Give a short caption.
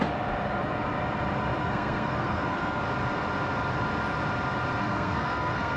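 Metal lathe running steadily, its spinning chuck giving a constant mechanical noise with a faint steady whine.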